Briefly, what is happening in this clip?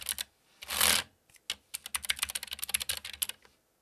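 Typing on an Epomaker GK96S full-size mechanical keyboard: rapid runs of clicky, clacky keystrokes with long switch travel, broken by a few short pauses.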